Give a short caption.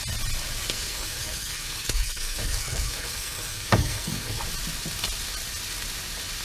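Meat and onions sizzling in a nonstick frying pan on a single-burner butane camp stove, a steady hiss. A few brief knocks stand out.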